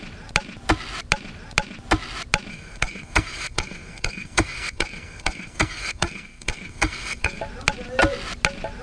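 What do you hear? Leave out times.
Everyday cooking sounds cut into a steady beat.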